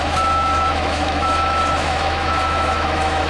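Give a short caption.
Diesel road rollers working a road bed, engines running steadily under load.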